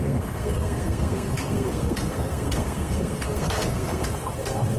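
Ramen kitchen work: a few sharp clinks and knocks of utensils and dishes, the loudest a little under four seconds in, over a steady kitchen hum.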